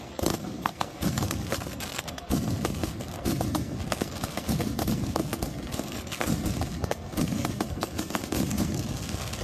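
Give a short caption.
Night mascletà fireworks.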